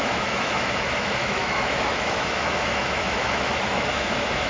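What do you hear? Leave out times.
Alex regional train running along the track, heard from inside its rear end: a steady rolling rumble of wheels on rails.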